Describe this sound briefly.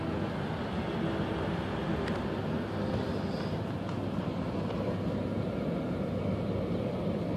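Steady road and engine noise inside the cab of a 2008 Toyota Tundra pickup cruising at moderate speed.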